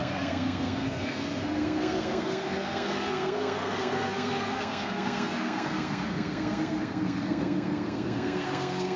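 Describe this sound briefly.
A pack of late model stock cars racing on an oval track, many V8 engines running together at speed. The combined engine note rises and falls in long sweeps as the field circles the track.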